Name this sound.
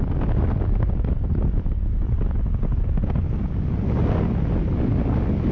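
wind noise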